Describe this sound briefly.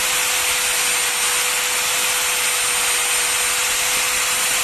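Angle grinder running steadily with a constant whine, its cut-off disc grinding away the plastic housing of an ABS wheel-speed sensor.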